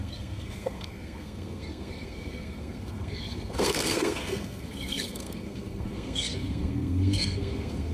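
Hooked rohu splashing at the water's surface as it is drawn in on a handline to the canal's edge: one louder splash about three and a half seconds in, then a few shorter ones. Faint bird chirps in the background.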